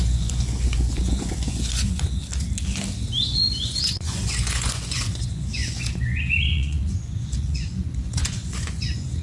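Dry leaf litter rustling and crackling in short clicks as the ground is walked over and mushrooms are handled, over a low rumble, with a few short bird chirps about three and a half seconds and again about six and a half seconds in.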